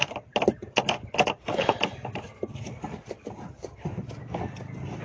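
Ford Escape's carpeted cargo-floor board being handled over the spare-tyre well: a quick series of knocks and clacks against the boot's plastic trim in the first couple of seconds, then quieter scraping.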